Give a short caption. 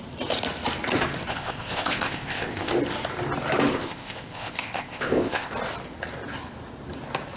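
Irregular taps, clicks and rustles of craft materials being handled on a tabletop: paper, a card board and wire being moved and worked.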